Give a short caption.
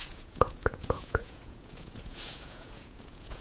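White rubber gloves being rubbed and worked between the fingers close to the microphone.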